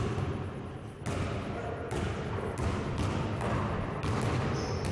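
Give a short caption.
Basketballs bouncing on a hard gym floor, a run of sharp thuds ringing in a large echoing hall, with short high squeaks scattered in between.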